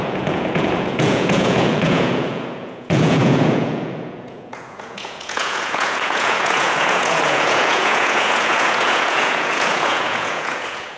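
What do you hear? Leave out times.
Flamenco palmas and footwork.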